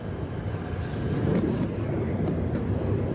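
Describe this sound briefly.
Two-car Tatra T3 tram set running on rails as it approaches and passes close by.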